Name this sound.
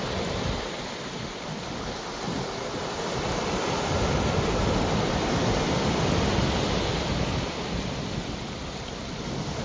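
ocean waves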